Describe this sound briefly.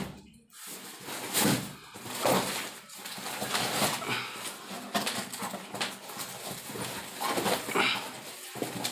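Packing tape being ripped off a cardboard box and the cardboard flaps pulled open: an irregular run of sharp rips and scraping with short pauses.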